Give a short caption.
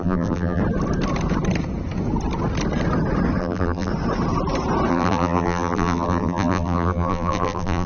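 Steady rumble of an e-bike ride along a road: wind on the microphone mixed with tyre and road noise, with faint clicks and rattles.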